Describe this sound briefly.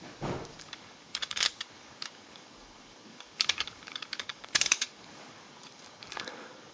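Ace Hardware disc-detainer padlock being picked with a feeler pick: irregular metallic clicks and ticks of the pick working the discs, coming in small clusters.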